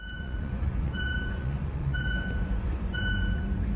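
Vehicle reversing alarm beeping about once a second, each beep a steady high tone just over half a second long, over a continuous low engine rumble.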